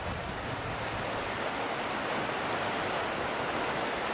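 Steady rush of a shallow, rocky stream running over riffles.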